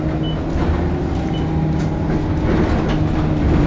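Inside a moving bus: the engine's steady low drone with a hum in it, and a few light rattles.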